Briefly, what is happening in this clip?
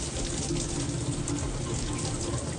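Shower water running onto a mesh bath pouf held in the hands, a steady splashing hiss.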